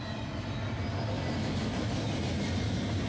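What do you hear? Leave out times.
Double-stack intermodal container train passing close by: steel wheels rumbling on the rails, with thin high squealing tones from the wheels.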